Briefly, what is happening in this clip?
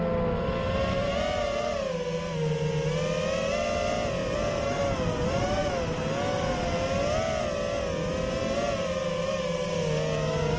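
Brushless motors and propellers of a modified Eachine Wizard X220 FPV racing quadcopter whining in flight, several tones rising and falling together as the throttle changes.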